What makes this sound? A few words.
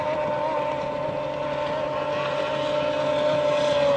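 boat engine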